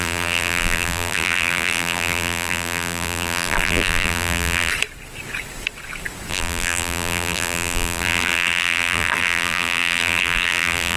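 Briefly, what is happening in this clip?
Small waves lapping and splashing against a kayak hull, with scattered light knocks and clicks.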